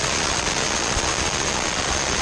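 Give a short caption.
River water rushing steadily over a concrete low-water crossing and rocks, a continuous even roar of small cascades.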